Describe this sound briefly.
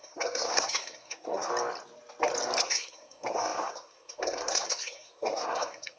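Electrolux LTE 12 top-load washing machine's agitator churning a load of microfibre blankets in water.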